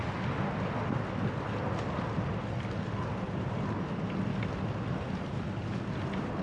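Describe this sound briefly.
Steady wind rumble on the microphone of a camera riding along on a bicycle, with city traffic passing.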